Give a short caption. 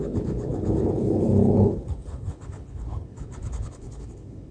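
Colored pencil scratching on paper in quick short strokes while shading in a drawing.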